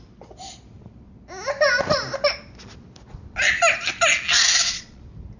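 Baby crying in short, broken bursts about two and four seconds in, upset at having a wad of chewed paper taken out of his mouth.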